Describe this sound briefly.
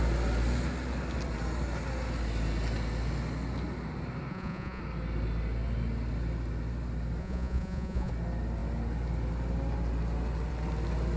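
Diesel engine of a Hyundai R170W-7A wheeled excavator running under load while the machine maneuvers.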